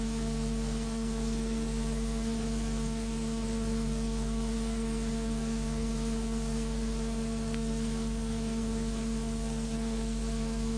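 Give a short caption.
Steady electrical hum made of several constant tones over a faint hiss, with no change at any point: noise on the soundtrack of a film transfer rather than any street sound.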